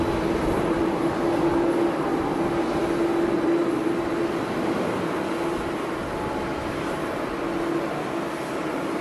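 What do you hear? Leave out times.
Boeing 777 twin-engine jet airliner climbing out after takeoff: a continuous jet roar with a steady droning note, slowly fading as it flies away.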